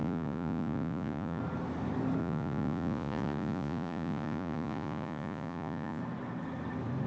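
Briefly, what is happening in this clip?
Volvo EC290CL excavator's diesel engine and hydraulics working hard, the engine pitch rising and falling as the boom and bucket move.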